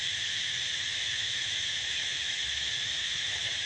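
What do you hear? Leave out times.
A steady chorus of insects: a high, unbroken buzz that holds an even level, over a low rumble.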